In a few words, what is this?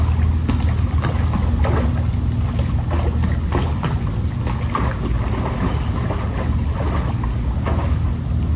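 water splashing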